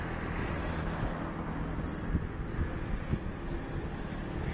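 Twin turbofan engines of a Boeing 767-300 at takeoff power as it climbs away, a steady, loud low rumble.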